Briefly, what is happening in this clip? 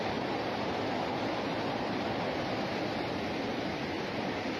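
Steady, loud rush of a fast mountain river running white over rocks.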